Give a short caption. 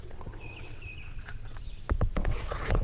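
Insects droning steadily at one high pitch.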